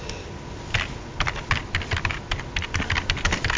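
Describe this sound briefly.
Typing on a computer keyboard.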